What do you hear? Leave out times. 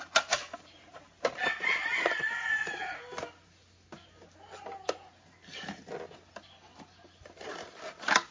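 Chickens in the background, with roosters crowing in long calls a few times, over sharp clicks and knocks of hard plastic armrest parts being handled and set down on a wooden table.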